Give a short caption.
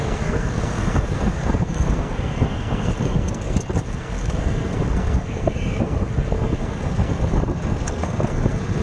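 Dense city road traffic heard from a vehicle moving in it: engines and tyres running steadily, with vehicle horns honking repeatedly.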